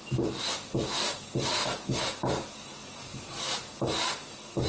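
Tailor's chalk scraping across fabric on a table in about seven short strokes, with a pause in the middle, as a neckline curve is drawn.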